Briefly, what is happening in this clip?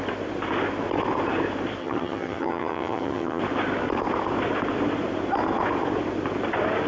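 Tennis rally on clay.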